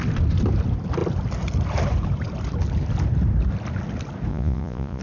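Wind buffeting the microphone in an uneven low rumble, with water sloshing against a small boat's hull and a few faint knocks.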